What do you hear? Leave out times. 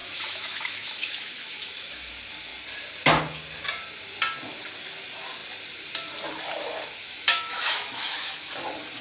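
Water added to a hot pot of fried chicken and potatoes, sizzling and bubbling as the curry gravy is made. A spoon stirs and knocks against the pot several times.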